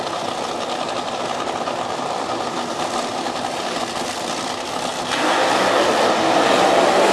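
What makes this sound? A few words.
dragster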